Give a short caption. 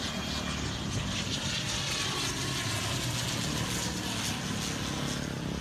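Airliner's engines passing by.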